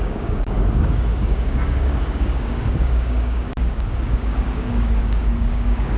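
City street traffic noise: vehicles running past with a heavy low rumble. A steady low hum sets in about two-thirds of the way through.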